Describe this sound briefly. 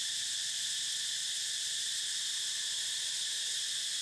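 Dense, unbroken chorus of insects, high-pitched and steady, with several constant pitches layered together.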